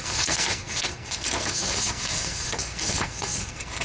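Paper pages of a thick handmade journal, made from old book pages, being turned and handled: dry rustling of paper with several short, sharp flicks as the pages go over.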